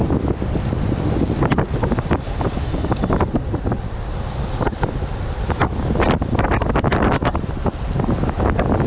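Wind buffeting the action camera's microphone at speed on a road-bike descent: a steady low rumble with scattered short crackles.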